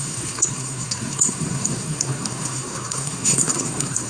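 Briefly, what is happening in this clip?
Finches feeding at a tray of sunflower seeds: rapid clicking and crunching of pecked and cracked seeds.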